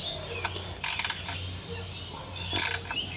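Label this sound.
ratchet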